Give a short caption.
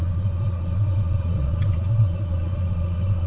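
Gas fireplace running: a steady low hum with fainter, higher steady tones above it.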